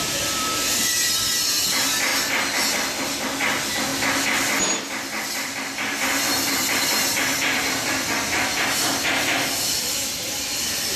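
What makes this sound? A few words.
metal filing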